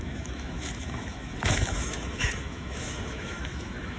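Carrot being pulled by hand from garden soil: faint rustling, with one sharp snap about one and a half seconds in and a smaller click a little later, as the carrot root breaks.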